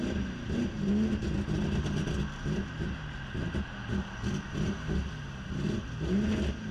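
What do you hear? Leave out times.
BMW E36's swapped-in M60B40 4.0-litre V8, heard from inside the cabin while driving. The revs climb and drop repeatedly as it accelerates through the gears.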